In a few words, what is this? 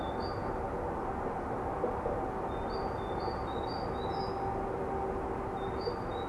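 songbird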